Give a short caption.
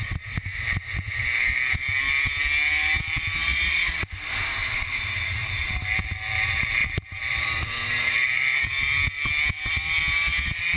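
Two-stroke kart engine recorded onboard.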